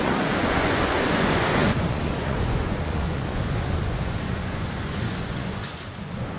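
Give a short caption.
Heavy ocean surf breaking on the shore.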